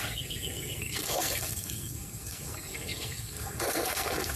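Hooked fish splashing at the river surface while being reeled in: a short splash about half a second in and a louder one about three and a half seconds in.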